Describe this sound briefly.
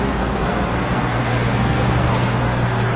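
Semi truck driving past close by.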